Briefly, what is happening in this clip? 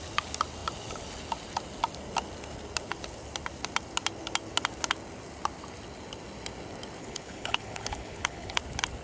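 Food frying in a small pan: oil crackling and spattering with many sharp, irregular pops over a sizzle.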